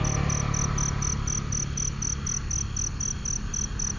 都會園路, Xitun Dist., Taichung City - Insects
Insects sound, Traffic sound, Binaural recordings, Sony PCM D100+ Soundman OKM II
Xitun District, 都會園路, 9 October 2017